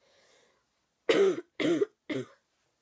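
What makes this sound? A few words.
cough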